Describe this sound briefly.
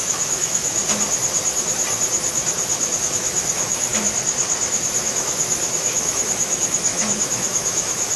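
Crickets chirring at night in one unbroken, high-pitched trill.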